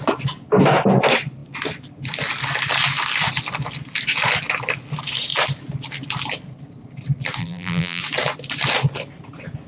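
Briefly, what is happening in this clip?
A trading-card box being unwrapped and opened by hand: an irregular run of crackles and rips from plastic wrapping and cardboard.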